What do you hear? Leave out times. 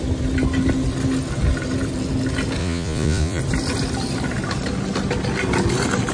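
Kick scooter wheels rolling along a paved path, a steady low rumble with scattered small clicks and knocks.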